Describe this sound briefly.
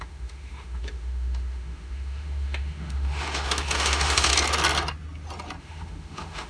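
Plastic toy gears meshing and rattling with rapid clicking as a hand turns the handle on the top gear and the whole gear train spins, in three spells with quieter pauses between.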